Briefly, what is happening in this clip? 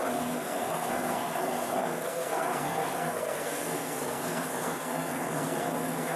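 Steel dishes clattering and ringing as they are washed under a running tap.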